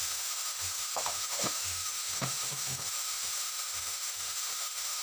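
Ground spice paste of garlic, ginger, onion and dried chilli, with turmeric and salt, sizzling in hot oil in a metal kadai while a steel spatula stirs and scrapes it. Sharper knocks of the spatula against the pan come a little after a second in and again about two and a half seconds in.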